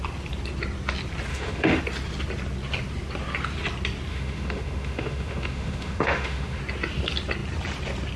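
Mouth sounds of people eating a burger and fries: chewing and biting, with scattered small clicks and two louder sharp clicks, one about two seconds in and one about six seconds in.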